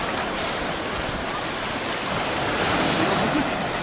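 Shallow surf washing around waders' legs and the net at the shoreline, a steady rush of water.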